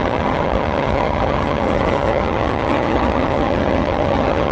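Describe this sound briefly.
Class 232 diesel locomotive hauling a 1400-tonne fertiliser train passes close by, its engine running. Loaded hopper wagons follow, rolling past with a steady rumble and a drawn-out, slightly wavering wheel squeal.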